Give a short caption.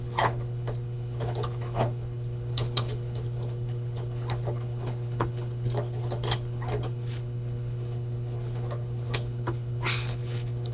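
Irregular metallic clicks and taps of a hand tool working on an aluminum cylinder head to free a broken exhaust stud, a few of them sharper, over a steady low hum.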